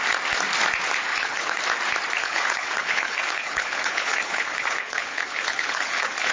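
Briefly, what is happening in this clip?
Audience applauding.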